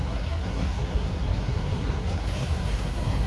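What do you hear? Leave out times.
Steady low engine drone and road rumble heard from inside a city bus's cabin as it creeps forward in traffic, with a few light rattles from the body or windows.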